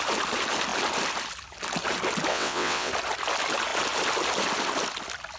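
Muddy water splashing and sloshing as a plastic toy concrete mixer truck is swished vigorously by hand through shallow pond water, washing the mud off it, with a brief let-up about one and a half seconds in.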